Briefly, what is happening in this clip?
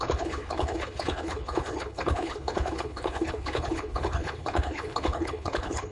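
1947 Lister CS 6/1 single-cylinder diesel stationary engine running slowly at about 250 rpm, with a steady, even beat of firing knocks and valve-gear clatter.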